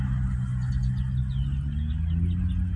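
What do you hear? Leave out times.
Diesel locomotive engine running with a steady low drone.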